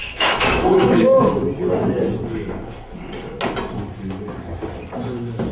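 A man's loud strained cry, loudest about half a second to one and a half seconds in, over metallic clanks and knocks from a loaded barbell and its iron plates as helpers grab the bar from a failed bench press.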